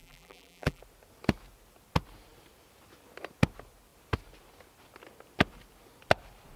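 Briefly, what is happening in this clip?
Wooden hand tamper pounding loose dirt in a concrete footing trench to compact it.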